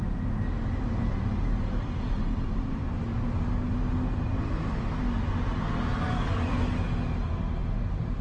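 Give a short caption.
Steady low road and engine rumble from a vehicle driving through city traffic.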